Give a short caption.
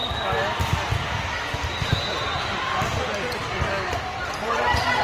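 Indoor volleyball play: a volleyball struck in passes, sets and hits, and sneakers squeaking briefly on the sport court, over constant talking and calling from spectators and players.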